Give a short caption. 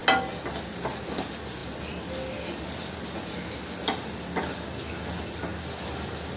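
Chopped onions, garlic and green chillies sizzling in oil in a stainless steel kadai, while a steel spoon stirs them, clinking and scraping against the pan at irregular moments.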